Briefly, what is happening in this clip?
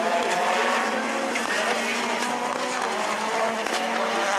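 Several rallycross cars racing past, their engines revving up and down through gear changes, with a few sharp cracks.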